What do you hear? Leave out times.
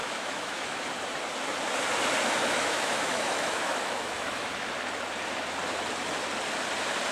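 Sea waves washing onto a rocky shore.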